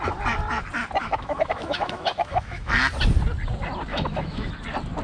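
Chickens clucking and calling in short, irregular bursts as they crowd around feed scattered on the ground.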